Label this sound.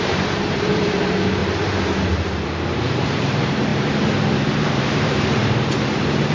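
outboard motor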